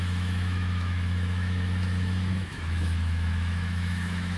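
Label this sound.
bulldozer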